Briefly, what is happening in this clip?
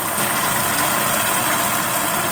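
Pot of coconut-milk stew simmering on a lit gas burner: a steady bubbling and burner hiss.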